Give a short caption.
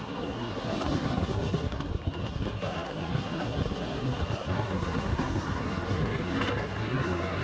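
Wind buffeting the microphone over the steady running of a moving vehicle.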